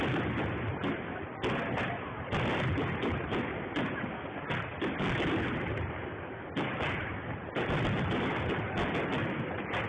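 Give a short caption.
Aerial fireworks bursting: loud, rapid bangs following one another almost without a break, easing briefly a few times.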